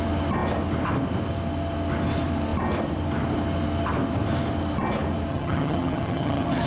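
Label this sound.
pile hammer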